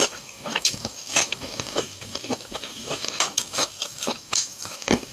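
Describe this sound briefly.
Close-miked chewing and crunching of a hand-eaten mouthful of rice and cooked greens.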